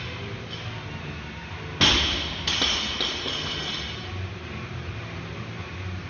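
A loaded barbell with 10 kg plates set down hard on the gym floor about two seconds in: a loud metallic clang with ringing, then a few smaller knocks as the plates rock and settle. A couple of lighter clinks come from the plates before it.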